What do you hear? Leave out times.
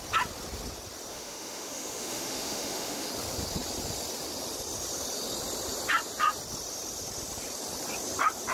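Small Maltese dog giving short, high-pitched yips.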